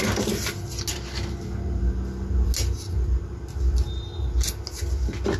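Scissors cutting a small piece of paper: a few separate sharp snips over a low rumble of handling.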